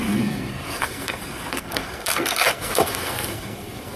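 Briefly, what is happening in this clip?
Thin binding strips scraping and rubbing as they are pulled and worked through the woven bamboo of a winnowing basket, in irregular bursts with short clicks.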